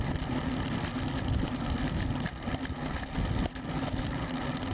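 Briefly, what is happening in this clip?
Steady wind rushing over the microphone of a camera mounted on a racing bicycle riding at about 21 to 25 mph, mixed with tyre noise from the concrete road.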